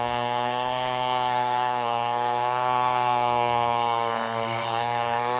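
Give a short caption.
Chainsaw running at high revs while ripping lengthwise through a log to cut a slab, its engine note wavering and dipping a little as the cut loads it.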